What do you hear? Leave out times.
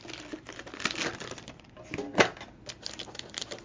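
Plastic wrapping crinkling and tearing as a sealed baseball card box is opened, with irregular rustling and a few sharp clicks.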